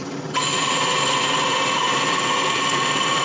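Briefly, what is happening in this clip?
Twist drill cutting into a collet blank's back end on an Atlas 10-inch lathe, giving a thin steady whine over the running of the lathe.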